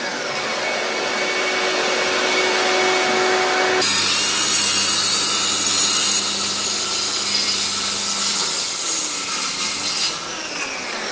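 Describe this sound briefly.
Plunge-cut track saw running along its guide rail and cutting 19 mm birch plywood, in three stretches of cutting with the motor winding down in falling pitch between them. Under it runs the steady rush of a dust extractor.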